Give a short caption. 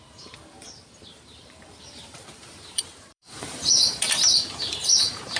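A few sharp, scattered metallic clicks from a 10 mm wrench and hand tools working the valve-cover bolts, over a quiet background.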